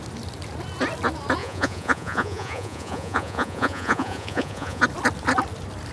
This is the sound of the ducks on Amners Farm. You can hear a nearby road, the fence pinging with the ducks pecking underneath it to get at food with their bills, and the sounds of parents and children meeting and feeding the ducks. The much raspier sounds are produced by drakes, who have a hoarse, raspy little man-duck quack, whereas the noisier more authoritative voices belong to the females. I spotted all sorts of breeds including my favourite: Khaki Campbells!